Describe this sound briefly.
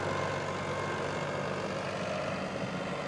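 Diesel engine of a Sonalika 740 DI tractor running under load as it pulls a trolley full of mud, growing louder as it comes closer.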